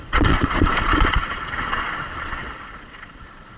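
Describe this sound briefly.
Mountain bike riding fast down a rocky gravel trail: tyres crunching over loose stones and the bike rattling, with hard knocks as it hits rocks and drops.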